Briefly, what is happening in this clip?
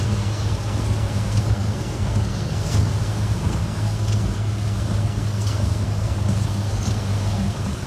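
Car cabin noise while driving on a rain-soaked road.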